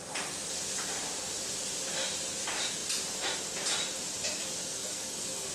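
Shrimp, bell pepper and onion sautéing in butter in a frying pan, with a steady sizzle. A utensil clacks and scrapes against the pan about eight times as the mixture is stirred.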